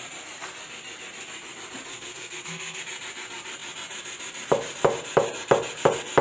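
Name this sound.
knocking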